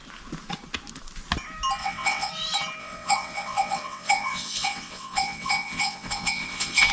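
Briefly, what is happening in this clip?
A flock of sheep on the move, with bells on the animals clinking and tinkling steadily.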